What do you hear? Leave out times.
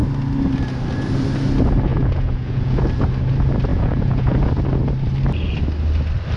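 Outboard motor of a small inflatable boat running steadily under way, with heavy wind buffeting the microphone.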